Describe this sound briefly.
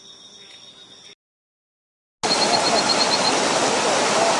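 Loud, even rush of stream water.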